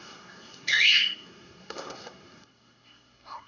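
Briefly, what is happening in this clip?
Parrot calls: a peach-faced lovebird gives two short high chirps.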